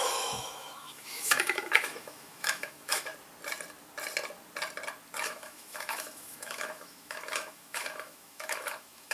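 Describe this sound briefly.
A man chugging a bottle of fortified wine in one go.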